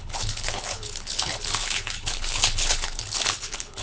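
Foil trading-card pack wrappers crinkling as packs are handled and opened, a continuous run of fine crackles.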